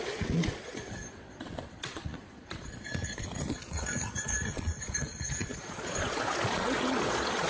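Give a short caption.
Hikers on a forest trail: footsteps and clicking trekking poles with faint voices.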